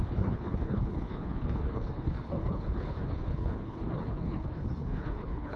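Wind rushing over the microphone of a mountain biker riding along a paved street: a steady, uneven low rumble.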